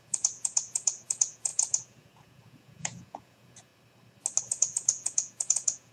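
Computer mouse clicking and scroll-wheel ticking at a desk: two quick runs of light clicks, about seven a second and each well over a second long, with a few single clicks between, as the map is zoomed and a sample polygon is drawn.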